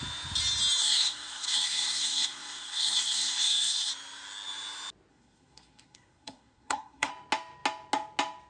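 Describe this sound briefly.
Small high-speed rotary grinder running with a steady whine while its stone grinds the metal of a hard-drive actuator arm, with a harsh scraping rasp each time it bites.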